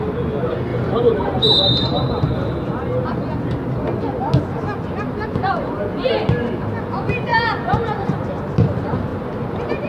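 A referee's whistle sounds once, a steady high note about one and a half seconds in. Then come sharp thuds of a football being kicked, the loudest about eight and a half seconds in, among short shouts from young players.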